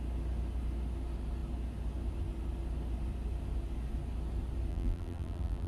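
Engine and road noise inside a moving passenger van's cabin: a steady low rumble.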